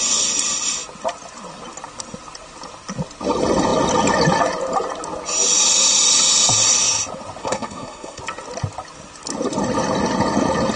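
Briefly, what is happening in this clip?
A scuba diver breathing through a regulator underwater.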